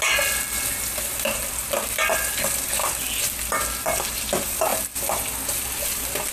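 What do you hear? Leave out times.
Sliced onions with ginger and garlic sizzling in hot oil in a stainless steel pan.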